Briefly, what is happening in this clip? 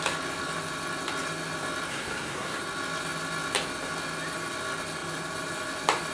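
A utensil scraping and tapping against plastic pet bowls while canned cat food is portioned out, giving irregular sharp clicks, a dozen or more, over a steady electrical hum.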